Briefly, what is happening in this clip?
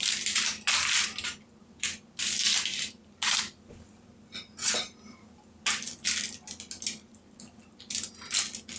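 Aluminium foil crinkling and rustling in irregular bursts as hands press and rub raw chicken thighs on a foil-lined tray.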